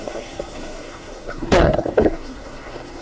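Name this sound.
speargun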